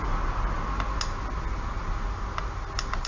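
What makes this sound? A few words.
vape mod button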